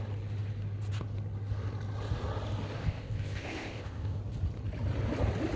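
Small waves washing gently onto a sandy beach in soft swells every second or two, the last one the loudest, over a steady low hum.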